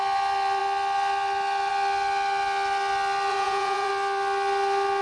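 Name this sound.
train horn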